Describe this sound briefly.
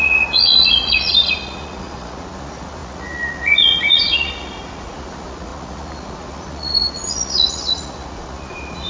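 Hermit thrush singing.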